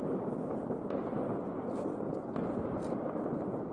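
Many fireworks and firecrackers going off at once across a city, a dense, continuous crackling din with several sharper bangs standing out.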